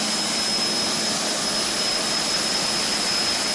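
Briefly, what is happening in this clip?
Jet dragster's turbine engine running: a steady high-pitched whine over a loud rushing roar.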